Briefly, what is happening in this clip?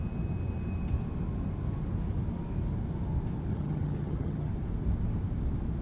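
Tram heard from inside the passenger cabin, slowing to a stop.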